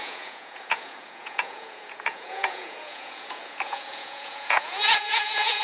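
Brushless electric motor of a radio-controlled speedboat whining as the boat runs fast over the water. The pitch falls away at the start and climbs again from about two and a half seconds in, loudest near the end, with sharp clicks now and then.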